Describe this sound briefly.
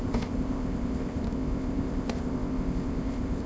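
A steady machine hum with a constant low tone, with a few light clicks of metal tongs picking vegetables from stainless-steel prep-table pans.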